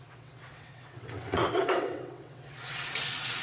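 A short knock and clatter of kitchenware about one and a half seconds in, then a kitchen tap is turned on and water runs in a steady hiss from about two and a half seconds in.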